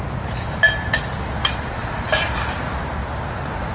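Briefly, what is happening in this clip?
Open-air lakeside ambience: a steady low background rumble.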